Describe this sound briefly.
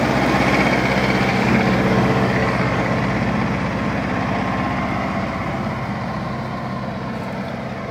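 New Holland TD5.110 tractor's diesel engine running steadily under load while pulling a mouldboard plough through the soil.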